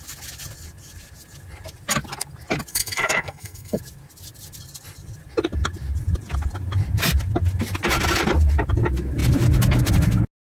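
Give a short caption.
Scattered metallic clicks, clinks and knocks from a wood lathe's chuck being handled with the motor stopped, as the turned wooden pot is loosened in the jaws.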